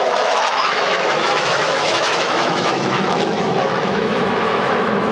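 Loud, steady noise of an aeroplane's engines.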